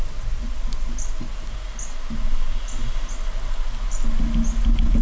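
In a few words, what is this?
bird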